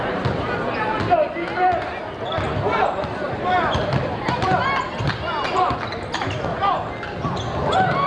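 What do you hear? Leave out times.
Basketball being dribbled on a hardwood gym floor, its bounces ringing in a large hall over a steady babble of crowd and player voices.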